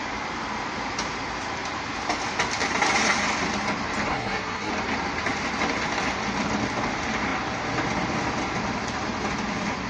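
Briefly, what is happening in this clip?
Rear-loading garbage truck running steadily.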